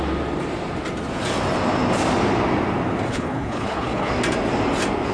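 Steady mechanical rumble of factory machinery, with a few light clinks of sheet-metal parts being handled.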